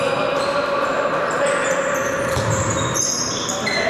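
Futsal play on a sports-hall court: players' shoes squeaking on the floor in many short high squeals, with scattered thuds of the ball being kicked and bounced.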